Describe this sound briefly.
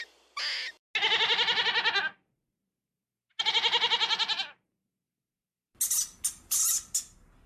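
A squirrel gives four short calls.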